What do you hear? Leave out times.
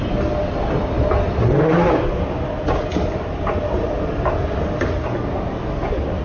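Steady low mechanical rumble of a running escalator and the terminal hall, with a few faint clicks.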